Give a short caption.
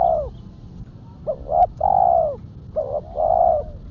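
Spotted dove cooing over and over in short repeated phrases, each coo a rising-and-falling note. It is the tekukur call used as a lure to draw other doves and to get quiet caged birds calling.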